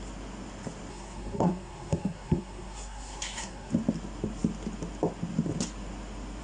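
Bars of unwrapped bath soap knocking and tapping against each other as they are picked up and set down in a pile: the firmest knock a little under one and a half seconds in, then a few light taps, and a longer run of taps in the last third.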